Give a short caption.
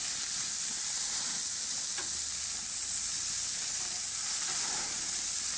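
Köfte and lamb sausages sizzling on a grill grate over open flames: a steady hiss with a few soft crackles.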